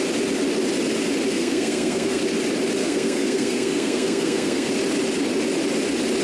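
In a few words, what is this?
freight train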